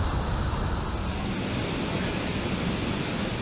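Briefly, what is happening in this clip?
Steady, even rushing noise of factory ambience, with no distinct knocks, tones or voices.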